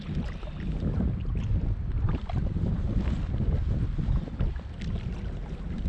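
Wind buffeting the microphone in a gusty low rumble, over water lapping with small scattered splashes around the boat.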